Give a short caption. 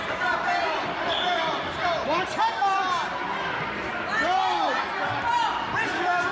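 Many overlapping shouting voices from coaches and spectators, with scattered knocks and thuds.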